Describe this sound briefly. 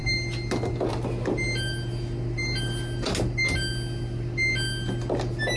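Steady low hum with light clicks and a few scattered knocks as a plastic detergent cup is handled at a laundry machine; faint short tones sit in the background.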